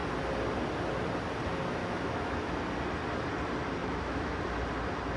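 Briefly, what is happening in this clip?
Steady hum and rushing noise of a railway station platform with high-speed trains standing at it, like running ventilation and train air-conditioning, even throughout with no distinct events.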